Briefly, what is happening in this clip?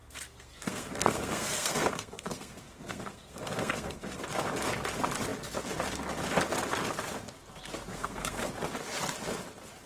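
Blue plastic tarpaulin rustling and crinkling in irregular bursts as it is pulled open and spread out by hand.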